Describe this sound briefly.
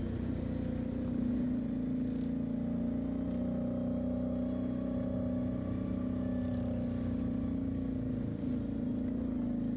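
Kawasaki KFX 700 V-Force quad's V-twin engine running steadily under the rider.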